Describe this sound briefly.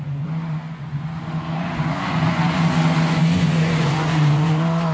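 Rally car engine driven hard, revving up and dropping back again and again through gear changes as the car passes.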